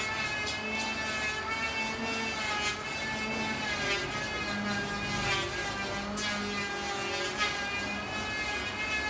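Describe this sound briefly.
Electric hand planer running with a steady motor whine while it shaves the top of a solid trembesi wood slab, its pitch wavering slightly as it takes load, with repeated sharp ticks throughout.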